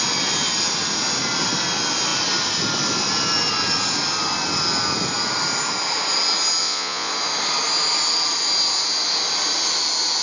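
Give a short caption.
BAE Hawk jet trainer's Adour turbofan running on the ground, a steady high-pitched turbine whine.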